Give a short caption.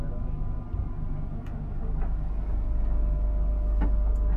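Steady low hum of a railway carriage, with a few faint ticks.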